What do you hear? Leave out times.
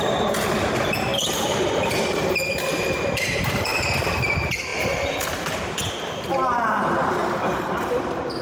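Doubles badminton rally in a large echoing hall: sharp racket strikes on the shuttlecock and thuds of footsteps, with many short shoe squeaks on the court floor. Voices call out between shots.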